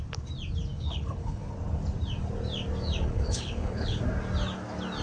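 Chicks peeping over and over, each peep a short high note falling in pitch, about two or three a second, over a steady low rumble. A sharp click comes about half a second in and another near the middle.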